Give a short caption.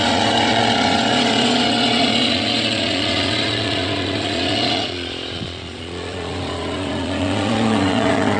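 Motorised backpack crop sprayer running steadily while spraying pesticide on cotton, with a hiss of spray on top.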